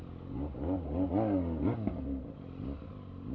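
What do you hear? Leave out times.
Honda Tornado 250 single-cylinder four-stroke motorcycle engine heard from the rider's seat, revving up and easing off several times as it pulls away and changes gear in traffic.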